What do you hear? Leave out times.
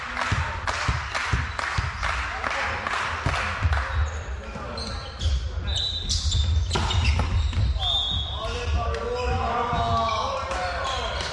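Indoor volleyball game: the ball being hit and bouncing off the floor with frequent sharp knocks, sneakers squeaking briefly on the wooden court, and players calling out, all echoing in a large sports hall.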